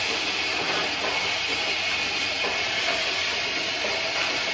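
Explosion-proof lighter-fluid filling and capping line running: a steady machine noise with a few light knocks from the filling and capping stations.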